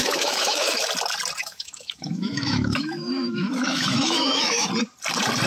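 A bucket of rice slurry splashing and pouring into a basin of water for about two seconds, with more pouring later. Pigs grunt throughout the second half.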